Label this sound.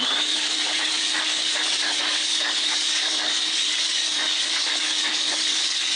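vacuum cleaner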